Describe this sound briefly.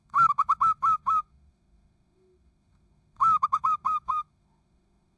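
Zebra dove (perkutut) calling loudly.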